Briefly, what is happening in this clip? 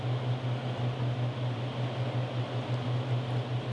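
Steady low mechanical hum under an even rushing noise, unchanging throughout.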